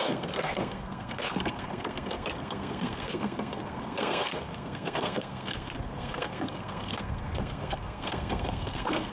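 A large cardboard box being handled and opened on a pickup's tailgate: rustling and rubbing of cardboard with scattered light knocks, and two louder noisy bursts, one at the start and one about three and a half seconds in.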